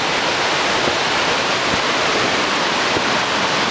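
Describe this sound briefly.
Mountain brook cascade: water falling steadily and loudly over steep rock ledges in an even, unbroken rush. This is Beaver Brook's cascades.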